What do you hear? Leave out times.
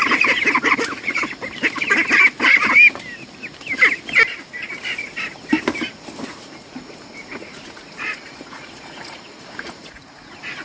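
Domestic ducks quacking, starting with a fast run of repeated calls.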